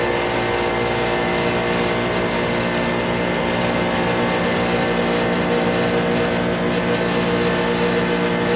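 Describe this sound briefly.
Carrier WeatherMaker 50TCQD 12.5-ton rooftop heat pump running through a defrost cycle: its compressors hum steadily with a mechanical drone while frost melts off the outdoor coil.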